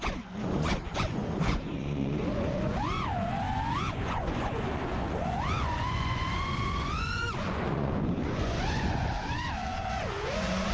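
FPV quadcopter's brushless motors and propellers whining in flight, the pitch rising and falling with each throttle change, over rushing wind noise. The sound cuts off abruptly about a second before the end.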